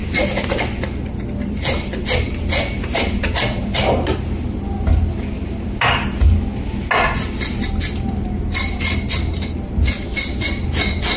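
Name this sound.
fish scaling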